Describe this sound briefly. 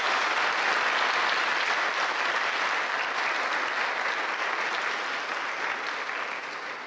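Audience applauding a graduate just proclaimed.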